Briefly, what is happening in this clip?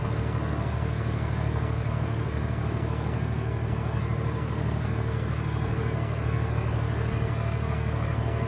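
Mobile car-shell baler's hydraulic power unit running steadily with a constant hum while its grapple crane works.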